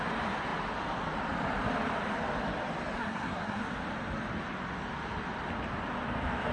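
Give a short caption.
Road traffic.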